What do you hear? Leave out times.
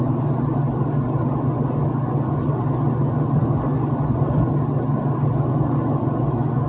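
A steady, unchanging low mechanical hum, like a fan or ventilation running.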